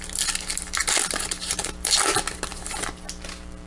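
Foil hockey-card pack wrapper crinkling and being torn open by hand, in a few bursts, the loudest about one and two seconds in.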